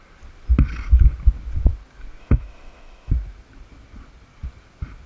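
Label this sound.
camera knocks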